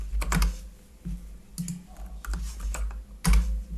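Typing on a computer keyboard: irregular keystrokes, with one louder knock about three and a half seconds in.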